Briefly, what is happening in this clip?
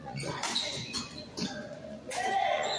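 Badminton rally in a large hall: several sharp racket strikes on the shuttlecock and short squeaks of shoes on the court floor.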